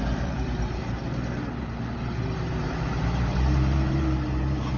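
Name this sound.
dump truck engine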